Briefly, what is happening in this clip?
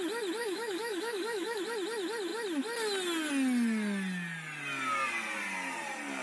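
Samsung VC-6714HNS vacuum cleaner motor switched on and off over and over to test its repaired power button.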